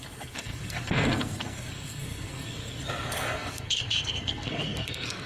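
Stick welding of a steel pipe onto a steel plate: the arc crackles while tack welds are laid, with one sharp knock about a second in.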